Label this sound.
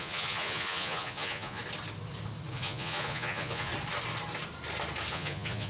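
sautéing food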